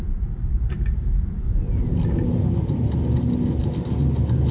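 Steady low rumble of a running motor vehicle, growing fuller from about two seconds in, with a few light metal clicks as a crank puller is threaded into a bicycle crank arm.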